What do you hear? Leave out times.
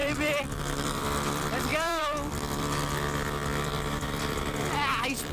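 Motor scooter engine running steadily under way.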